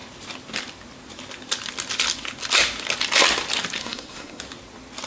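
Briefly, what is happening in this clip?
Foil wrappers of Panini Prizm baseball card packs crinkling and tearing as the packs are torn open by hand, in irregular bursts with short pauses.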